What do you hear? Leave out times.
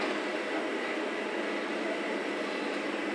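Steady whirring hum of radio-controlled scale model trucks driving, their electric motors and gearboxes running on, broken by three short sharp clicks.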